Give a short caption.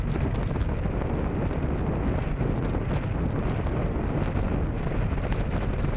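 Wind rushing over the microphone of a camera riding along on a moving bicycle, a loud steady low rumble mixed with rolling noise.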